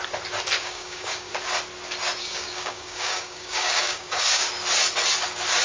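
Paintbrush loaded with thick white paint scrubbed across a canvas in short back-and-forth strokes, a dry scratchy rubbing, growing louder about two-thirds of the way in.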